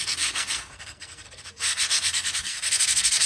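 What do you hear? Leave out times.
Hand sanding of a thermocol (polystyrene foam) wing edge with a sheet of 180-grit sandpaper.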